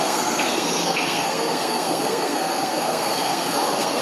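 Steady outdoor background noise, a constant low-to-mid hiss, with a few faint short high chirps about half a second in and again near the end.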